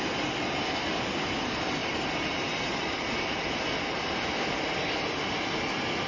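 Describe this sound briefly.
Boeing C-17 Globemaster III's four turbofan engines on final approach: steady jet noise with a faint high whine above it.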